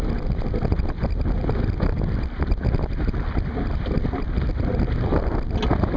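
Heavy wind rumble on the microphone over water rushing and slapping against the hull of a Sunfish sailboat under way in choppy water.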